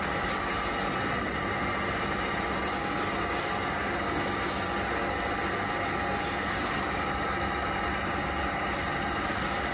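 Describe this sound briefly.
Machinery running steadily: an even hiss with several constant whining tones.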